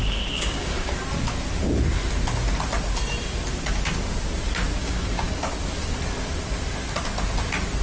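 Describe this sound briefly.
Typing on a computer keyboard: irregular runs of keystrokes over a low, steady hum.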